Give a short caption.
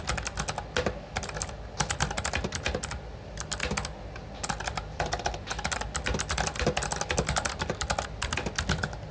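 Fast typing on an A4Tech Bloody B820R mechanical keyboard with clicky blue switches: a dense stream of key clicks with a few brief pauses.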